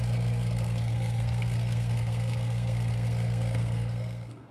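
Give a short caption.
Two V8 sports cars idling side by side.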